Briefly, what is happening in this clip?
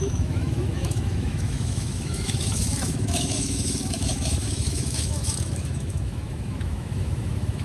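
Busy outdoor street-market ambience: a steady low rumble of traffic with people talking in the background.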